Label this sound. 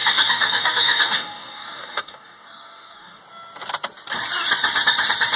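car starter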